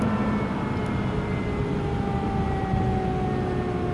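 Fire engine pulling away as its siren dies out, over a low rumble of engine and traffic. A faint whine slowly falls in pitch.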